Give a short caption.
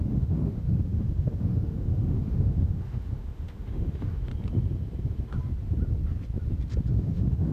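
A bulldozer's steel cab door unlatched and opened.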